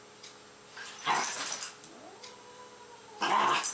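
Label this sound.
dog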